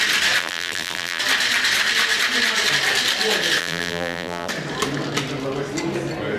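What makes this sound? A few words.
cocktail shaker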